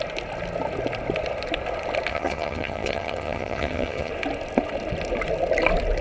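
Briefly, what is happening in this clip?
Underwater ambience picked up by a submerged action camera: a steady muffled water rush with many scattered sharp clicks and crackles and a faint steady hum.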